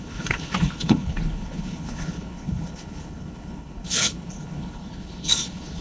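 Two short hissing sprays from an aerosol can aimed at the engine, about four and five and a half seconds in, after a few light clicks and knocks of hands handling parts.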